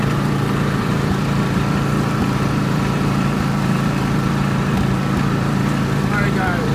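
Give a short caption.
Ride-on lawn mower engine running steadily at an even speed while the mower is driven across grass, with no revving or change in pitch.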